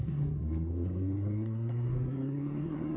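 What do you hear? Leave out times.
A Ford Focus ST's turbocharged four-cylinder engine, heard from inside the cabin, accelerating hard: the engine note climbs steadily through one gear.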